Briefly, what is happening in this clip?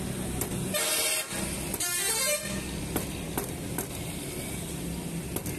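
A motor vehicle engine running close by, with horn toots, over occasional sharp knocks of a blade on a wooden chopping block.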